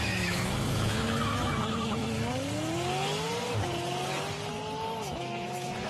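McLaren 600LT twin-turbo V8 breathing through a Fi valvetronic catback exhaust, accelerating hard. The engine note climbs, drops at an upshift about three and a half seconds in, then climbs and drops again at a second upshift a moment later.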